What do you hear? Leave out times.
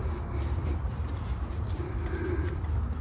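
Sandpaper rubbing around a copper refrigerant line of an AC condenser, a continuous scratchy rubbing made of short strokes. The copper is being sanded clean so the tubing-cutter cut will be clean and no debris goes into the line.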